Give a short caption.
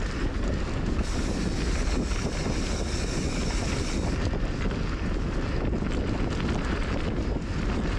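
Wind buffeting the microphone over the rumble of a mountain bike's knobby tyres rolling down a dirt singletrack, with a few short stretches of added high hiss.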